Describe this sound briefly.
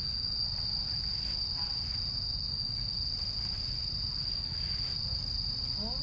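Insects keeping up a steady, high-pitched drone on one unbroken tone.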